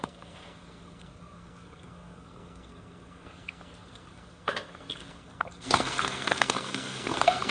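A quiet low hum, then about five and a half seconds in, clinks, scrapes and rattles of metal camping gear being handled: a stainless steel sierra cup set down on a steel-and-wood camp stand.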